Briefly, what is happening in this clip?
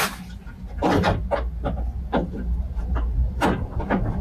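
Scattered clicks, knocks and rubbing of hands and small metal parts being worked inside a car door's inner metal panel.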